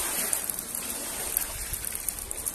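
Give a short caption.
Light rain pattering in many small ticks over a steady hiss.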